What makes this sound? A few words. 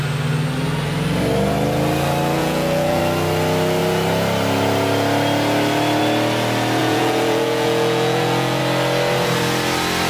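V8 engine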